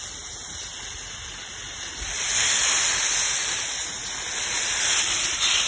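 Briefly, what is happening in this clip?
Water spraying from a garden hose nozzle onto soil and plants.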